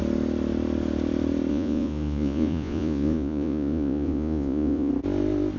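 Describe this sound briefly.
Bajaj Pulsar RS200 single-cylinder engine running through an aftermarket MT8 muffler made for a Honda Click, the bike being ridden.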